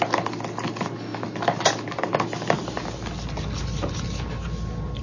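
A metal utensil stirring cake batter in a plastic mixing bowl, with quick, irregular clicks and taps against the bowl. The clicking thins out about two seconds in, leaving quieter stirring.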